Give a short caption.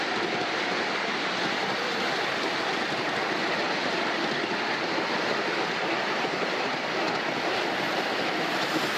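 Miniature railway train running steadily along its track, with the continuous rumble and clatter of the small wheels on the rails as heard riding on the passenger car.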